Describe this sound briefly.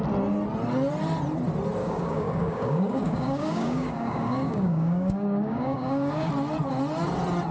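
Drift car engine revving hard from inside the cabin, its pitch swinging up and down quickly as the throttle is worked through a slide, with tyres squealing as they spin up smoke.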